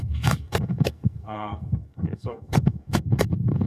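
A man's voice in a lecture room, broken by many sharp clicks and low thumps, over a steady low hum.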